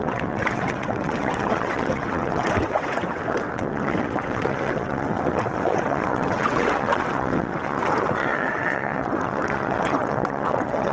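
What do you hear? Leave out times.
Steady wind noise on the camera microphone over choppy water, with scattered small splashes as a hooked sturgeon thrashes at the surface beside the boat.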